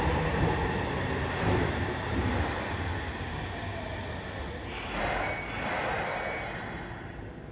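Yokohama Municipal Subway Blue Line train with a Mitsubishi IGBT-VVVF inverter braking into the station: the inverter whine falls in pitch as it slows and the running noise fades. About four and a half seconds in there is a short, loud hiss from the air brakes, and then the train settles nearly to a stop.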